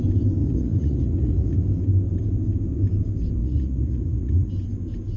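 Car driving on a highway, heard from inside the cabin: a steady low rumble of road and engine noise.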